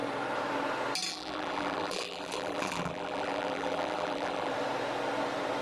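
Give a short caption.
Glass lid clinking and tapping against a metal pot of simmering vegetable-and-meat broth, over a steady kitchen hum.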